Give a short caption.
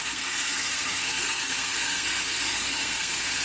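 A single sharp clack as the toilet seat drops onto the bowl.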